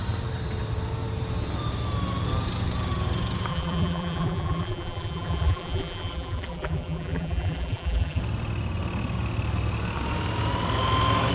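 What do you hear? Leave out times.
E-flite Blade CP electric RC helicopter in flight.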